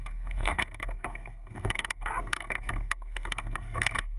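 Wind buffeting the microphone and water rushing past the hull of a sailboat under way, with a steady low rumble and frequent irregular knocks and clatter.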